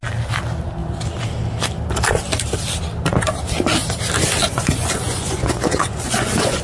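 Cardboard shipping box being opened and handled: flaps pulled back and cardboard scraping, with an irregular run of knocks and clicks, the two loudest about two and three and a half seconds in.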